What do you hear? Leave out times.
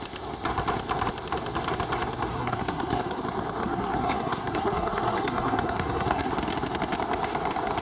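Mil Mi-8-family transport helicopter flying past low, its main rotor beating in a fast, steady chop over the engine noise.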